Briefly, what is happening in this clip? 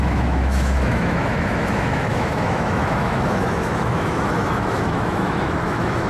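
Street traffic noise: a steady rush of passing vehicles.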